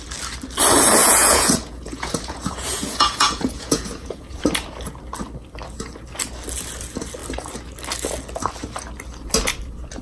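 A person slurping in a mouthful of spicy instant noodles for about a second, starting about half a second in, then chewing, with scattered small wet clicks and smacks.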